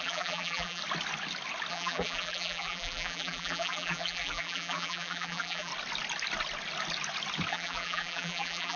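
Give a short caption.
Steady trickling of a small stream, with a few sharp knocks of stones being set down on a dry-stone wall.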